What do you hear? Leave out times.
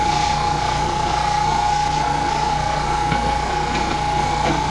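Small air compressor for an airbrush running steadily, a constant motor hum with a steady whine.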